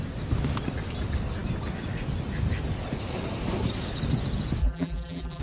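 Duck calling: a few short quacks early on, then a rapid, high whistling trill that grows louder about two and a half seconds in, over a low rumble.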